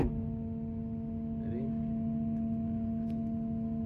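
Engine and hydraulic system of a Caterpillar material handler, heard from inside its cab: a steady hum while the elevating cab is raised. A single sharp click comes just after the start.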